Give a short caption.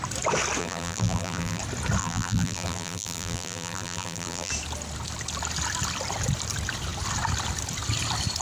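Water trickling and dripping off a fishing gill net as it is hauled hand over hand out of the water into a small boat. A few low knocks sound along the way.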